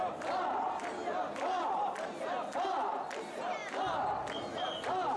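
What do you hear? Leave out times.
Many mikoshi carriers shouting a rhythmic chant together as they shoulder the portable shrine.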